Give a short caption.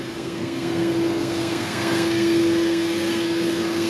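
Electric hand dryer blowing, with rushing air and a steady whine.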